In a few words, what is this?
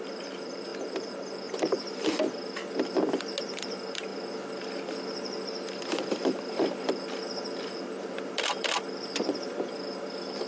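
cricket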